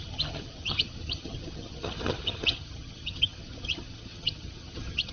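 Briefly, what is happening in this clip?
Young chicks peeping: a steady scatter of short, high-pitched cheeps, with sharp little taps of beaks pecking at feed in ceramic bowls.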